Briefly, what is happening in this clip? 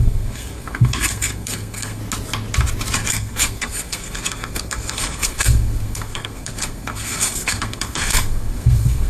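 Gloved hands working close to the microphone: scattered sharp clicks, scratches and rubbing.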